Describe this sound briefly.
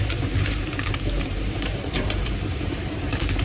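Sliced mushrooms dropped by hand into a hot frying pan of browned chicken pieces, with scattered light taps and crackles of frying.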